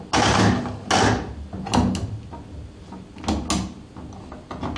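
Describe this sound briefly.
A washing machine's plastic control knob turned by hand, making an irregular run of short rubbing and scraping noises with a few clicks.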